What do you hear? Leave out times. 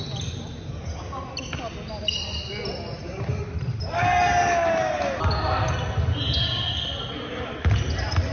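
Basketball bouncing on a hardwood gym floor during play, with players' voices calling out, all echoing in a large gymnasium.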